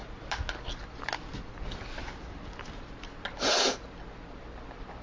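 Small clicks and knocks of hands fumbling at a small Stanley tool pack that will not open, with a short loud hissing burst almost three and a half seconds in.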